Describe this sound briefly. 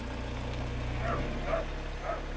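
A dog whining in a few short, slightly falling calls over the steady low drone of a car driving on the road.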